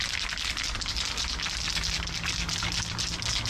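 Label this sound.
spray paint can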